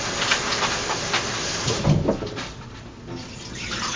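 Kitchen tap water running in a steady hiss for about three seconds, then shut off, as dried chili peppers are rinsed.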